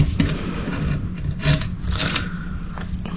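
Blue painter's tape and a plastic stencil being peeled up off an ink-blended card: a few faint, scattered crackles and ticks over a faint steady hum.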